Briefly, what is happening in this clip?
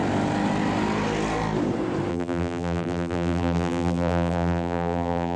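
Road traffic with engines running, mixed with people's voices.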